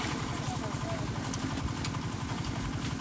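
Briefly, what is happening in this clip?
Engine of a drum concrete mixer running steadily as a low drone, with a few sharp knocks.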